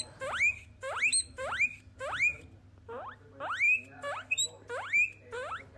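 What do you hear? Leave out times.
Guinea pig wheeking.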